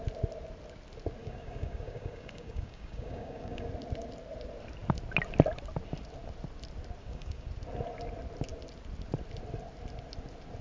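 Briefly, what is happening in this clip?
Muffled underwater sound picked up by an action camera in its waterproof housing while snorkeling.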